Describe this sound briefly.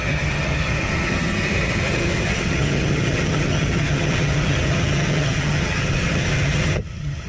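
Motorcycle engine running under way with wind rushing over the microphone.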